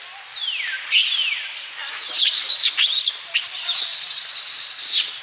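Infant long-tailed macaque crying for its mother: a run of high, thin squealing calls that slide down and arch up and down in pitch, the loudest about a second in and again around three seconds in.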